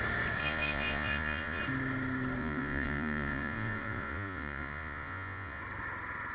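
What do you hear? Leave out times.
Motorcycle engine under way.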